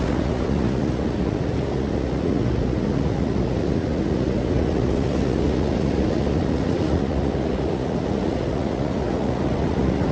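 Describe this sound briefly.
Ocean surf breaking on rocks and washing up a sandy beach: a continuous low roar.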